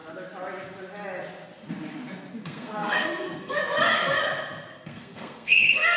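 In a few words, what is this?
karate shouts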